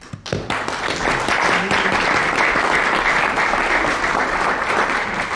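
Audience applauding: many hands clapping, starting about half a second in, holding steady, then dying away at the end.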